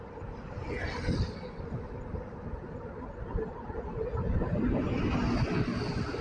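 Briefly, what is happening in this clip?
Steady engine and road noise of a car driving, heard from inside the car.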